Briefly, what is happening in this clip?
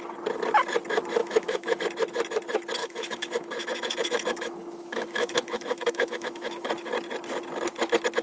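Rapid back-and-forth rasping strokes of sandpaper, wrapped round a wooden drumstick, shaping a silver piece clamped in a bench vise.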